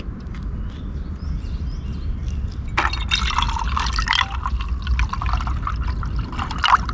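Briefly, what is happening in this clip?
An iced drink poured from a plastic jug into an enamel metal mug.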